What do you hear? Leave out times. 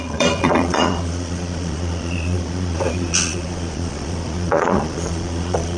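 Dishes and cutlery clinking in short knocks.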